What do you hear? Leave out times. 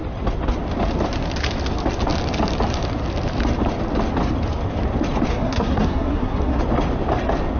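A train running, heard from inside a wooden passenger compartment: a steady low rumble with scattered clacks and rattles from the carriage.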